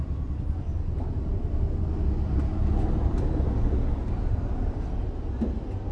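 Steady low vehicle rumble in the background, with a few light metallic clicks as nuts are turned by hand onto the motorcycle's clutch hub.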